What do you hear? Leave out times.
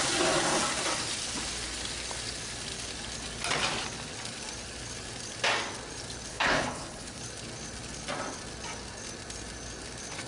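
Food sizzling on a barbecue grill.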